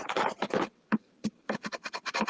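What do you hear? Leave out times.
Cra-Z-Art wax crayon scribbling on paper, faint rapid back-and-forth strokes in spells with short pauses.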